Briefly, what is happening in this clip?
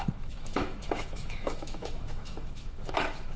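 Scattered clicks and knocks as a hand screwdriver works the screws out of the back of a hard plastic watch box and the box is handled.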